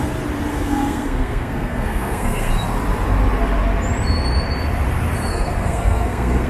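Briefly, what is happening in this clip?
Road traffic.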